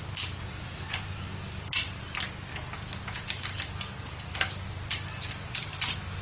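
Irregular sharp metallic clicks and ticks from a Sieg C2 7x12 mini lathe's carriage as its handwheel is turned by hand, with one louder click about one and a half seconds in, over a low steady hum.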